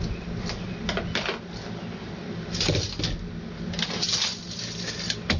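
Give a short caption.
Fiberglass cloth being cut and handled: irregular short, sharp snips and rustles, with a steady low hum underneath.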